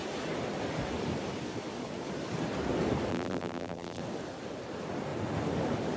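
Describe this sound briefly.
Wind buffeting the microphone over choppy open ocean, with waves washing.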